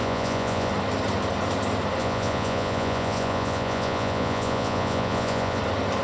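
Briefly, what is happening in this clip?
A steady mechanical hum with an even rushing noise and faint scattered ticks.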